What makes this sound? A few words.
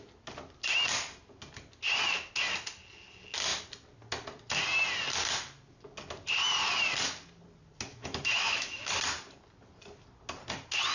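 power tool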